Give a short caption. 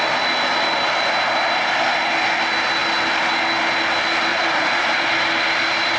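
Jet engines of a Boeing 767-300ER running steadily on the runway: a loud, even jet roar with a thin, steady high whine over it.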